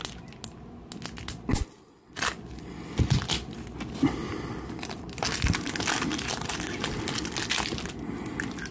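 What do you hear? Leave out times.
Foil trading-card booster pack being picked and torn open with fingernails and crinkled in the hand.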